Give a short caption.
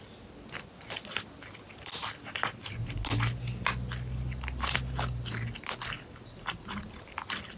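Slightly sticky homemade glue slime being kneaded and stretched by hand, giving irregular wet clicks and sharp pops.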